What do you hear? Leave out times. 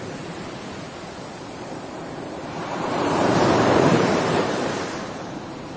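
Surf.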